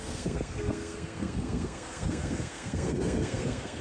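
Wind buffeting the phone's microphone outdoors, an uneven low rumble coming in gusts.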